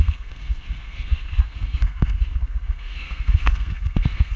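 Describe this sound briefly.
Mountain bike rattling and knocking as it rolls fast down a rough dirt-and-gravel trail, a dense, continuous clatter over a heavy rumble of wind buffeting the handlebar-mounted microphone.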